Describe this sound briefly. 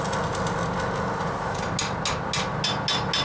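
Metalworking in a blacksmith's workshop.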